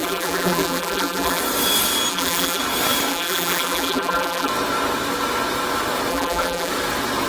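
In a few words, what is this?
bandsaw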